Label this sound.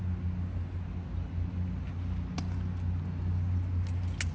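rumble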